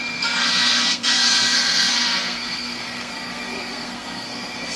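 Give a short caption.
N scale model diesel locomotive's DCC sound decoder playing through its tiny speaker: diesel engine sound running steadily.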